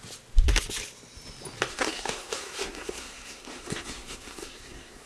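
Handling noise as a stitching project and its fabric project bag are put away: one knock with a dull thud about half a second in, then scattered light rustles and clicks.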